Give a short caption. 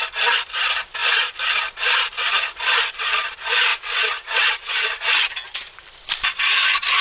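Wooden frame saw cutting through small logs.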